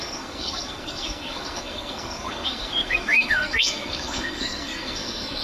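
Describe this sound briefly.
Birds calling with quick rising chirps, in two bursts.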